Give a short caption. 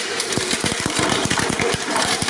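Twin-shaft shredder's cutter discs biting into a wooden plank: rapid, irregular cracking and splintering of the wood over the machine's steady hum.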